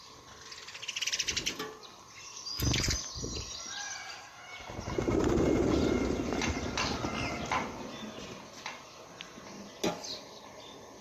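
A flock of rose-ringed parakeets taking off from the ground in a burst of wing flapping about five and a half seconds in, dying away over the next two seconds. A few short sharp sounds come before it.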